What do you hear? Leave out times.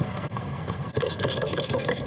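Light metal clicks and a quick clatter of metal alternator parts being handled and bolted together, over a low hum.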